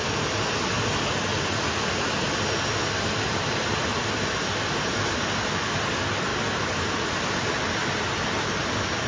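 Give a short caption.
A Boeing 737-800's CFM56-7B turbofan engines running steadily as it taxis in to the stand: a constant rush of jet noise with a faint high whine.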